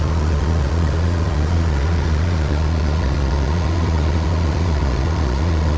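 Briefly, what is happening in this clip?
Single-engine light aircraft's piston engine and propeller droning steadily in cruise, heard loud inside the cockpit.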